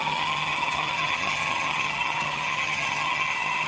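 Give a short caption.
Motor-driven 3D-printed filament respooler running steadily at full speed, its printed plastic gear train giving a constant whine while it winds filament onto a new spool. A few faint ticks come through the whine.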